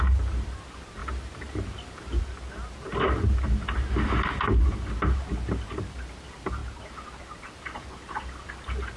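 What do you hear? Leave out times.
Snipe sailing dinghy under way: wind buffeting a deck-mounted microphone and water washing along the hull, with many sharp knocks from the boat and its gear.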